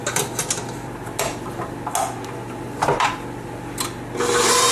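Stainless steel mixing bowl and beater knocking and clicking into place on a KitchenAid stand mixer, several sharp metal knocks. About four seconds in, the mixer's motor starts and runs steadily with a whine.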